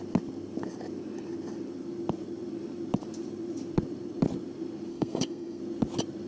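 Scattered sharp clicks and light knocks, about eight of them at irregular intervals, from handling on a workbench, over a steady low hum.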